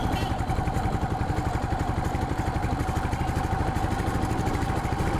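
Motorcycle engine running steadily while riding, with fast even firing pulses and a steady whine above them.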